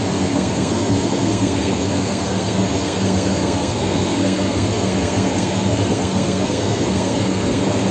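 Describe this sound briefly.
Steady mechanical drone carrying a low, even hum.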